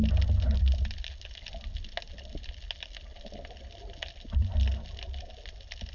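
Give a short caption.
Water heard underwater through a GoPro's waterproof housing: a muffled, steady low rumble and hiss of moving water.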